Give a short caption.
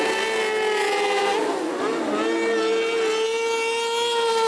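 Several kartcross buggies racing on a dirt track, their high-revving motorcycle engines rising and falling in pitch as they accelerate, shift and brake into corners.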